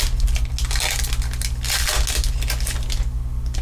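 A foil trading-card booster pack torn open and crinkled by hand: a sharp tear right at the start, then a few shorter bursts of rustling foil, with a steady low hum underneath.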